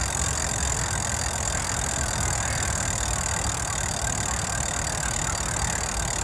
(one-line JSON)
{"title": "Tempelhofer Feld, Berlin - wind wheel", "date": "2013-12-27 12:30:00", "description": "improvised wind wheel turning and clicking in a fresh wind from south west\n(PCM D50)", "latitude": "52.47", "longitude": "13.42", "altitude": "51", "timezone": "Europe/Berlin"}